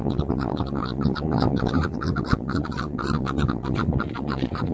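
Chukar partridges calling in a fast, continuous run of short clucking notes, several a second, with low wind rumble on the microphone.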